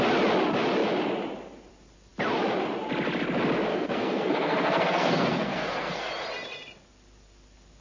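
Two long bursts of rapid automatic gunfire. The first trails off about two seconds in; the second starts abruptly a moment later and runs for about four and a half seconds before stopping.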